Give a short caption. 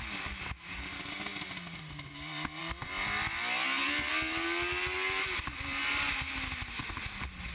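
Racing sidecar outfit's engine at full speed, heard onboard.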